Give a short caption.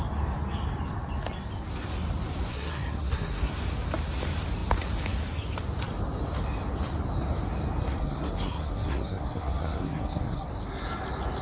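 Insects chirring steadily in the surrounding vegetation: one continuous high-pitched band, over a low rumble.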